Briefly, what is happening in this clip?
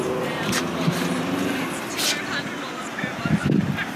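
Tailgate of a Nissan Murano SUV shut with one loud thump.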